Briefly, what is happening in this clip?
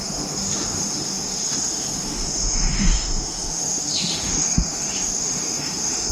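Steady, high-pitched chorus of insects trilling throughout.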